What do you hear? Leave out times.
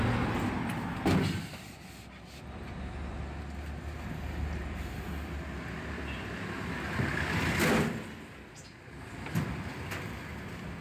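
Toyota 4K inline-four engine, fed by a motorcycle carburetor, running under load while the vehicle is driven at speed, heard from inside the cabin along with road and wind noise.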